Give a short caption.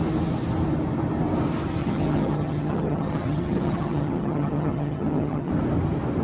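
Schiess Froriep vertical turret lathe running with its 78-inch table spinning: a steady machine hum with a held tone.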